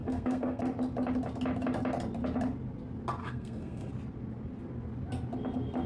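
A kitchen knife scraping and tapping mango pulp out of a stainless-steel mixer-grinder jar: a quick run of clicks and scrapes for about three seconds, a single tap a little later, and more scraping near the end.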